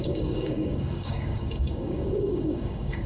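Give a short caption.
Kitchen knife slicing through a raw peeled sweet potato held in the hand, in a near-quiet room: a few faint clicks.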